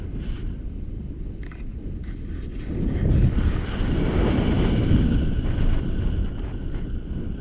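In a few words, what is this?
wind noise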